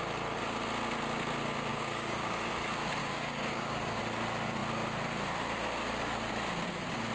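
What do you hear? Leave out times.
Single-cylinder snowblower engine running steadily, just pull-started from cold.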